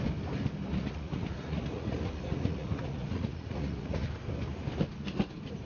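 Metre-gauge passenger coach running along the track, heard from its side: a steady rumble of wheels on rail, with clicks as the wheels pass over rail joints and a few sharper clicks near the end.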